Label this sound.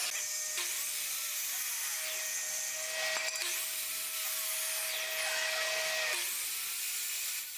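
miter saw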